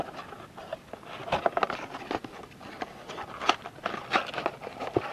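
Trading card packs in plastic wrappers being handled and pulled from a cardboard blaster box, giving irregular crinkles, rustles and small clicks.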